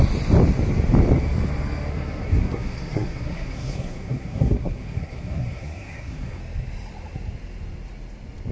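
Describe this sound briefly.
Wind buffeting the microphone in uneven low rumbling gusts over a steady outdoor hiss.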